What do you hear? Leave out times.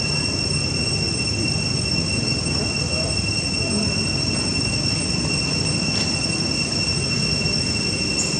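Steady high-pitched insect drone: one unbroken whine with an upper overtone, over a low outdoor rumble.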